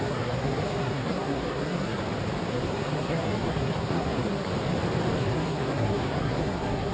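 Steady, even rushing of ocean surf breaking along the beach, with no single wave standing out.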